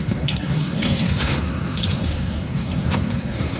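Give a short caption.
Dry, dusty sand-cement chunks crunching and crumbling between the hands, with a stream of small crackles and grit pattering down into a basin.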